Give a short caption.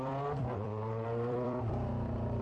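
Motorcycle engine accelerating hard through the gears.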